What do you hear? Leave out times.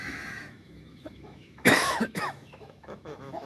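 Chickens clucking and calling in short separate bouts.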